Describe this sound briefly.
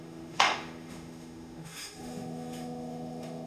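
Steady electrical hum.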